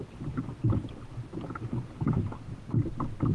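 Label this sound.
waves on kayak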